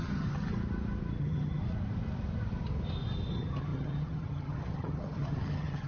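Royal Enfield Himalayan's single-cylinder engine idling steadily, with street traffic around it.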